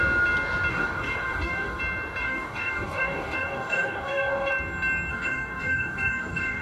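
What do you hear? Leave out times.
Grade-crossing warning bells ringing in a steady, quick repeating rhythm. Under them.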